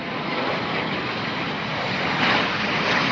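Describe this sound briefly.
Bombardier Challenger 300 business jet taking off, its two Honeywell HTF7000 turbofans at takeoff power.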